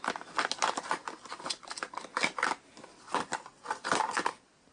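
Plastic makeup compacts and cases clicking and clattering against each other and a plastic basket as a hand rummages through them: an irregular run of clicks and knocks that stops near the end.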